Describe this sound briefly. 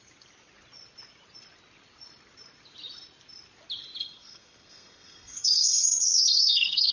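European robin singing.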